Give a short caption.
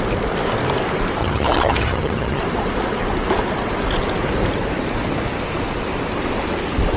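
Shallow river rapids rushing steadily and loudly.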